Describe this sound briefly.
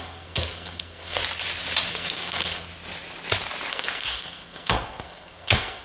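Hatchet chopping branches off a fallen tree.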